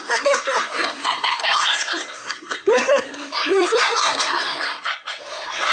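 A group of children and a woman laughing hard together, several voices overlapping in waves of giggles and belly laughs, loudest about two and a half seconds in, easing off briefly and building again near the end.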